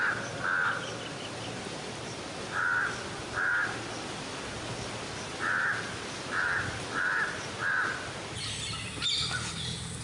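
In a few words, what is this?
crow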